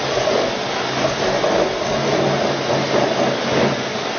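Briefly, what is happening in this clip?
Electric hand mixer running steadily, its beaters working a crumbly creamed butter-and-sugar mixture to beat in an egg in a stainless steel bowl.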